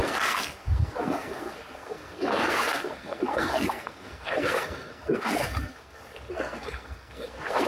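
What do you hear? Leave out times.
Footsteps wading through a shallow, rocky creek.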